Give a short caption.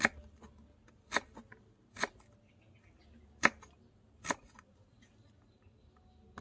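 Tiny knife slicing firm orange vegetable into sticks on a miniature wooden cutting board.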